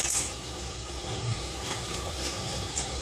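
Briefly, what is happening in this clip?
A plastic curd packet being cut open with a knife and handled over a steel tin: a few light clicks.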